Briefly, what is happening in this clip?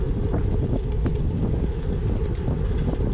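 Steady low rumble of wind and road noise on a bike-mounted camera while riding, with scattered small clicks and rattles.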